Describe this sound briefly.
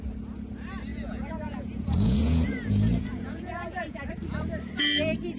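A car's engine running with a steady low hum while driving.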